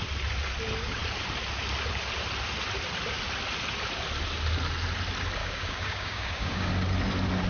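Small forest waterfall running low, its thin flow trickling and splashing steadily into a small stream; the flow is weak because it has not rained much. A low rumble comes in toward the end.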